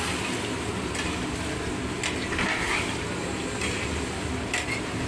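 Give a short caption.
Mutton frying in a large aluminium pot while a metal ladle stirs and scrapes it, with irregular clinks and scrapes against the pot over a sizzle and a steady low hum.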